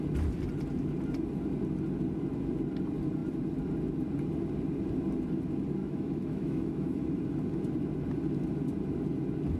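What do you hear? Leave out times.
Cabin noise inside a Boeing 737-700 airliner taxiing: its CFM56-7B turbofans at taxi power give a steady low rumble with a faint whine.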